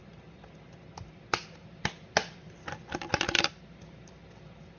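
Crunchy slime with small foam beads in it being squeezed and worked in the hands: three sharp pops, then a quick run of crackling clicks about three and a half seconds in.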